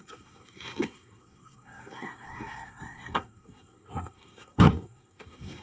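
A rooster crowing once, a call of about a second and a half, with a few sharp knocks around it, the loudest about four and a half seconds in.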